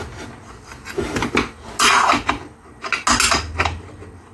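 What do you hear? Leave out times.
Hand tools and metal parts of a circular saw scraping, rubbing and clicking in short, irregular strokes as the saw is taken apart.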